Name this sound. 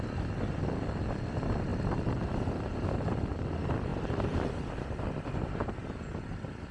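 bus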